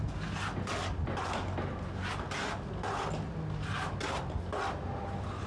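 Plasterer's trowel working cement mortar: a string of short scraping swishes, about two a second, as mortar is scooped from the bucket and worked onto the wall.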